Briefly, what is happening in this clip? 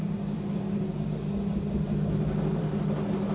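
A loud, steady mechanical rumble with a low drone and faint sliding whines, like a passing train or heavy vehicle.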